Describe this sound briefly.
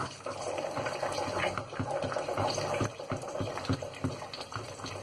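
An egg frying in a hot nonstick pan.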